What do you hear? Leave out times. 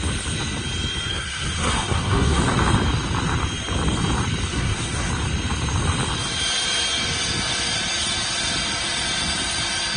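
Canadian Pacific 89, a 2-6-0 steam locomotive, standing at rest with steam up: a steady hiss and thin high whine.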